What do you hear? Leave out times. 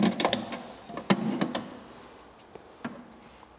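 Handling noise as a frequency converter is unlatched and unplugged from a mixing pump.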